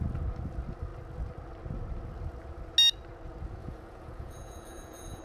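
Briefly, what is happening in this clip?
Low, gusty rumble of wind and street noise while riding a bicycle.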